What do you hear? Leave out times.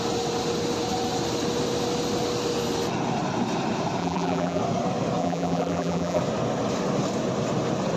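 Japanese compact rice combine harvester running at work in the paddy: a loud, steady machine noise of engine and cutting and threshing gear, with a constant humming tone. The sound shifts abruptly a few times.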